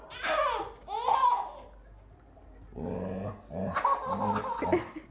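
Baby laughing in short, repeated bursts of giggles and squeals.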